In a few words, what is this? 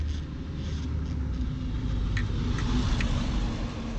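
passing car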